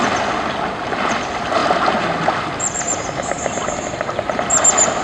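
Muddy river water sloshing and lapping around an Asian elephant as it wades through the pool, with small splashes. A bird chirps high twice, three quick notes each time, around the middle and near the end.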